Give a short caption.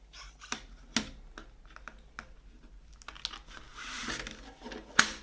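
Plastic CD jewel case being handled.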